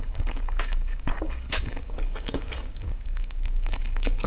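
A person biting and chewing a stir-fried frog leg close to a clip-on microphone: a run of irregular small clicks and crunches.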